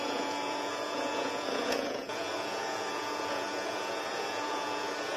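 Electric hand mixer running at a steady speed with a held motor whine, its beaters whipping cream cheese and fresh cream in a bowl. There is a brief click about one and a half seconds in.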